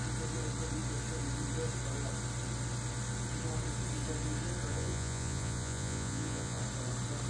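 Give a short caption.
Electric tattoo machine buzzing steadily as the needle works the skin.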